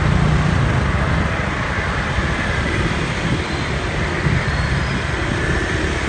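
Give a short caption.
Riding in night-time street traffic: a steady low rumble of motorbike engines, tyre noise and wind on the microphone.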